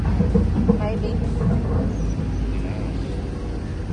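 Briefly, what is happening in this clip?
A vehicle engine running with a steady low rumble.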